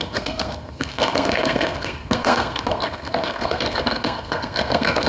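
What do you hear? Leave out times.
Pointed metal pick scraping and picking pressed eyeshadow powder out of a plastic toy makeup palette.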